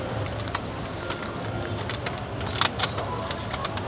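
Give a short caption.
Street-stall ambience: a steady low hum with scattered light clicks and clinks.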